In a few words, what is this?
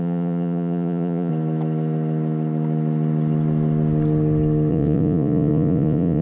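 siren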